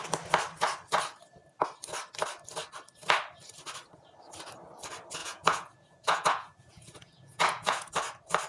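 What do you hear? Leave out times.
Kitchen knife chopping tomatoes on a wooden cutting board: runs of quick strikes of the blade on the wood, with short pauses between runs.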